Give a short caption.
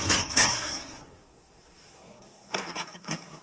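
Plastic milk jugs, bottles and scrap being shifted and pulled out of a packed car's cargo area.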